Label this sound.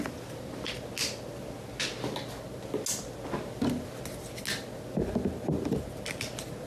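handling noise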